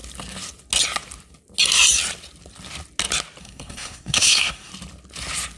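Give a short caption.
Metal spoon tossing sliced bitter gourd and onion in a bowl.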